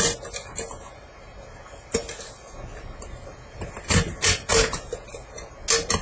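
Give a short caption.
X-Acto craft knife cutting slowly around an aluminum soda can.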